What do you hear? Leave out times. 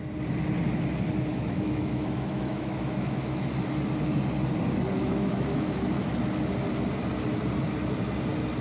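Truxor amphibious reed-cutting machine's engine running steadily as it works through a reed bed, cutting and raking phragmites, with a constant hum.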